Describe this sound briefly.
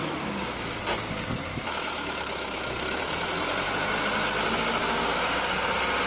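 Engine sound of a truck, running and revving with a rising pitch, dubbed over toy dump truck play.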